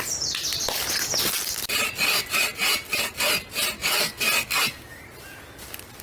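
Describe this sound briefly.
A knife blade scraping and peeling bark from a wooden log in irregular strokes.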